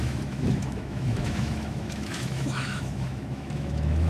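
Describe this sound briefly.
Ineos Grenadier 4x4's engine pulling at low revs under light throttle, heard from inside the cabin as the vehicle crawls up a rocky off-road track, with occasional knocks and rattles from the body over the rocks.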